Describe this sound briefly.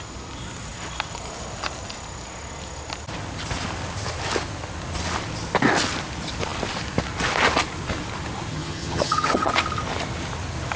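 Footsteps walking over dry forest-floor litter of pine needles and fallen leaves: irregular crunches and rustles underfoot.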